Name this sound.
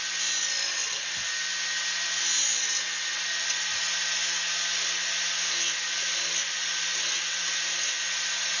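angle grinder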